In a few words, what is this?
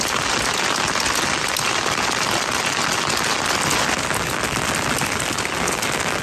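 rain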